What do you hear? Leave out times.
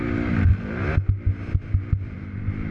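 Honda CRF250R's four-stroke single-cylinder engine revving up and down again and again with the throttle and gear changes while riding, with scattered sharp knocks and clatters from the bike over the bumps.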